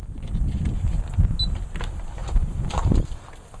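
Low, uneven rumble of wind and movement on a helmet-mounted camcorder's microphone while its wearer walks on grass, with a few faint footfalls.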